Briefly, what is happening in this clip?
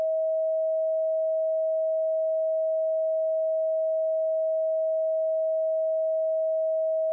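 A steady 639 Hz pure sine tone, held at one unchanging pitch and level.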